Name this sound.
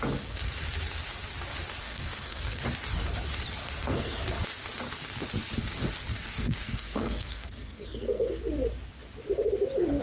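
frying onions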